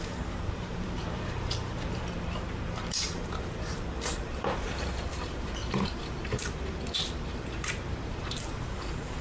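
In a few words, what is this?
cutlery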